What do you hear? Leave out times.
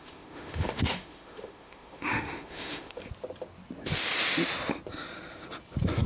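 A manual wheelchair being pushed into a garage.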